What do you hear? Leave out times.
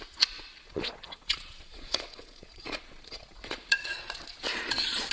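Close-miked eating of wide oil-splashed noodles.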